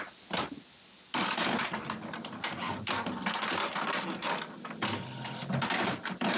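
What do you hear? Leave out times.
A few light clicks of printer control-panel buttons being pressed.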